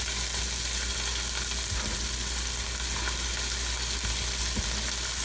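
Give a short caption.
Chopped onion and ginger sizzling steadily in hot mustard oil in a nonstick frying pan, stirred with a spatula, with a couple of light knocks.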